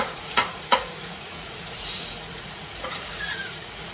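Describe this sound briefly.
A metal spatula scraping and knocking against an electric grill pan as rice, meat and vegetables are stirred and fried, with steady sizzling underneath. The scrapes and clicks come at an irregular pace.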